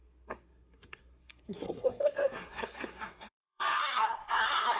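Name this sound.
scream, dog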